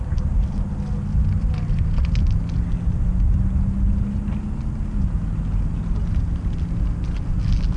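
Wind buffeting the microphone of a bicycle-mounted action camera while riding: a steady low rumble, with a faint hum that drops slightly about four and a half seconds in and light scattered clicks.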